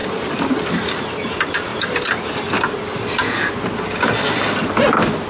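Scattered light clicks and knocks of hands and tools working among engine parts while the serpentine belt is being taken off. A quick cluster comes about one and a half seconds in and the loudest pair near the end.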